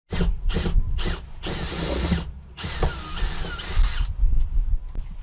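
Power drill run in three quick trigger pulls, then in three longer runs of about half a second each. Its motor whine holds steady in some runs and slides down in pitch in others.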